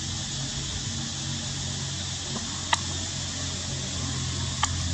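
Steady background hum and hiss, with two short sharp clicks, about three seconds and nearly five seconds in.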